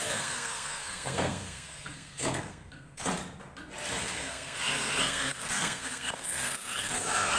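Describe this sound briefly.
Corded electric drill driving screws into ceiling boards in repeated short runs with pauses between them.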